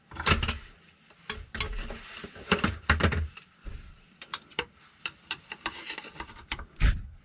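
A clutch return spring being levered onto the clutch arm of an air-cooled VW transaxle with a screwdriver: irregular metal clicks, scrapes and rubbing. The loudest knocks come about half a second, three seconds and seven seconds in.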